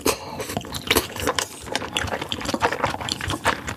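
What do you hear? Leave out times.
Close-miked eating sounds of a person chewing soft squid intestines and side dishes: a dense run of wet, irregular chewing and biting noises mixed with crunching bites.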